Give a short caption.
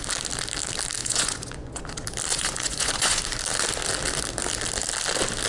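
Plastic packaging of nail supplies crinkling and rustling as it is handled, with irregular crackles and sharper rustles throughout.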